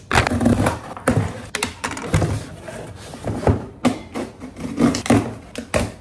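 Cardboard shipping boxes being handled and put down on a desk: irregular knocks, taps and scrapes of cardboard.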